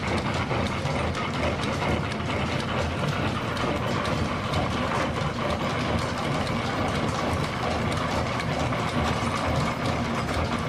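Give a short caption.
Line-shaft-driven milling machine cutting gear teeth: a rotating gear cutter working into a gear blank held on a dividing head, with a steady, dense mechanical clatter of the machine and its drive.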